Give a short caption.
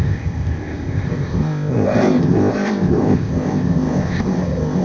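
Polaris 850 Khaos snowmobile's two-stroke engine revving up and down over and over as the throttle is worked.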